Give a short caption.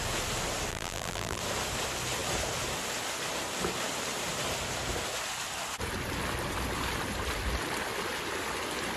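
Storm water gushing up out of a storm drain around a manhole cover held up on the column of water, a dense steady rush.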